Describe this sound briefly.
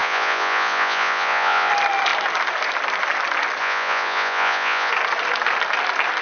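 Crowd applauding steadily, dense clapping with a few voices calling out over it.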